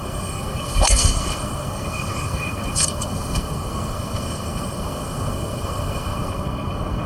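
A driver striking a golf ball off the tee: one sharp crack about half a second in, followed by faint steady outdoor background.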